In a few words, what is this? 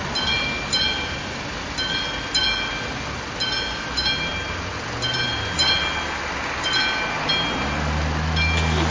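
crossing bell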